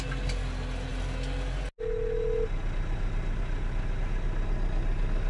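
Kioti RX7320 tractor's four-cylinder diesel engine running steadily as the tractor drives, then after an abrupt cut heard from inside the closed cab with an even pulsing. Just after the cut, an outgoing phone call's ringing tone plays through the cab's Bluetooth stereo for under a second.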